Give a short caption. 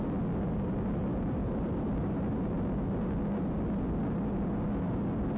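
Loud, steady roar inside the cabin of an Airbus A320-family airliner during its landing roll, with spoilers raised: engine noise and runway rumble.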